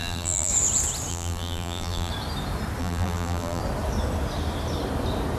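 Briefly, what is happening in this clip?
Garden birdsong.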